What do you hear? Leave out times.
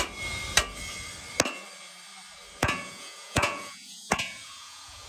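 Hammer blows on sheet steel: about seven separate strikes, irregularly spaced and each ringing briefly.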